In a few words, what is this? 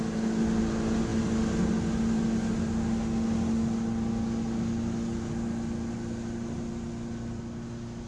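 outboard motor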